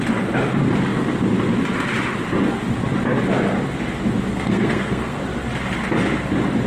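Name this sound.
fireworks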